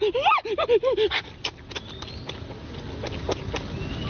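A man eating shrimp noisily: short hummed 'mm' sounds in the first second or so, then a run of sharp wet smacking and chewing clicks.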